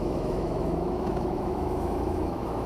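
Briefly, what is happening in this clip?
Go-kart engine running at racing pace on an indoor kart track, its pitch rising and falling with the throttle through the corners.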